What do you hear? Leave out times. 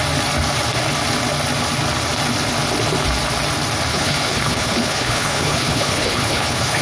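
Vegetable fern greens (pakis) simmering and sizzling in liquid in a ceramic-coated pan on a gas stove, a steady hiss throughout.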